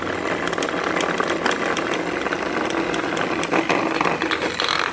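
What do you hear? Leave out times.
Home-made solar vibrating bug, a small toothbrush vibrating motor on a garden solar-light circuit, buzzing and rattling where it rubs against the window sill.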